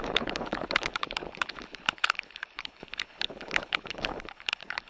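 Raindrops striking close to the microphone: irregular sharp ticks and crackles, several a second, over a soft hiss of rain.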